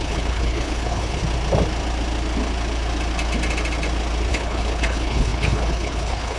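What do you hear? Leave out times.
Diesel engine of a Toyota-based dual-mode vehicle idling steadily during its changeover from road to rail mode.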